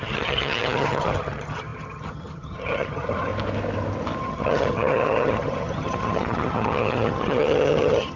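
A remote-control toy car running over dusty dirt with a dog chasing it, paws scrabbling on the loose ground. The scuffling comes in three louder bursts: about a second in, around five seconds, and near the end.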